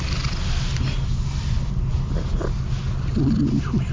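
Fluffy tabby cat purring steadily while being stroked, with a few short low calls near the end.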